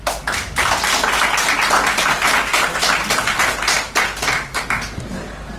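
Audience clapping. A few scattered claps swell within about a second into dense applause, which then thins out and dies away near the end.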